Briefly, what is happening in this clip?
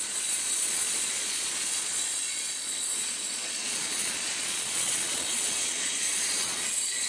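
Loaded freight cars rolling steadily past on the rail, with a continuous high-pitched squeal of steel wheels on the rails and scattered clicks of the wheels.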